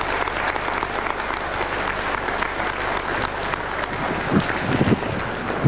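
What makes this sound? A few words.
applause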